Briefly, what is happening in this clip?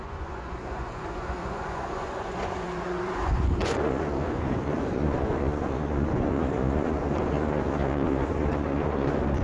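Steady road and tyre noise inside a car moving at highway speed.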